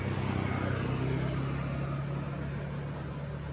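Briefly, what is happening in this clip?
A motor engine droning steadily.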